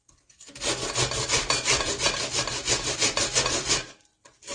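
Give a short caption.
Onion being rubbed up and down a stainless steel box grater over a glass bowl.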